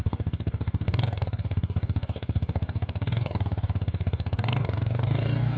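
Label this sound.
ATV engine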